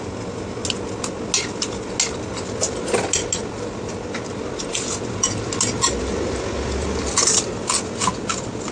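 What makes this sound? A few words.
spoon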